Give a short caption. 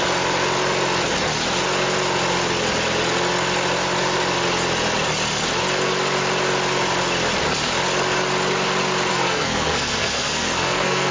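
Riding lawn mower's small engine running after a cold start.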